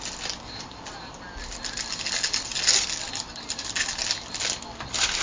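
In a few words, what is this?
card pack wrapper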